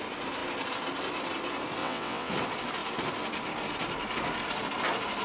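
A team of draft horses drags a weighted pulling sled along the dirt track. It makes a steady, loud rumbling and scraping, with clanking and rattling from the hitch, chains and harness.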